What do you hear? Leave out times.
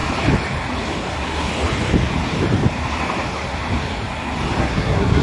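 Greater Anglia Stadler FLIRT multiple-unit train running past along the platform close by: a steady rumble and rush of wheels and air, with wind buffeting the microphone.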